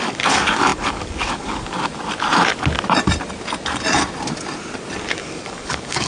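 A flat bar prying asphalt roof shingles loose from their tar sealing strip: irregular scraping and crackling with small clicks as the shingle peels away.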